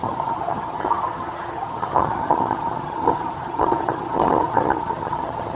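Cardboard box being handled and worked open by hand: scattered soft scrapes and small clicks, with one sharper click about four seconds in.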